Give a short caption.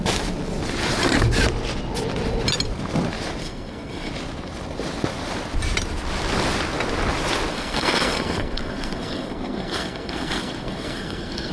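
Rustling and crinkling of camping gear being handled: a foil-faced bag and ground mat and tent fabric, in irregular bursts with a few sharp knocks.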